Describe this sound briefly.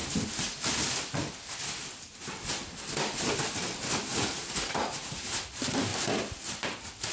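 Plastic air-pillow packing crinkling and rustling as a dog bites and paws at it.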